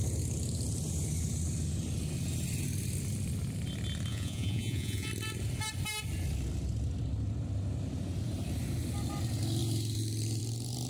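A stream of motorcycles riding past with a steady engine rumble. A horn sounds several short honks about four to six seconds in.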